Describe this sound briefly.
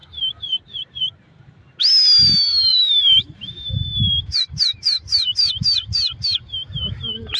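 A pigeon flyer whistling to a circling flock of pigeons.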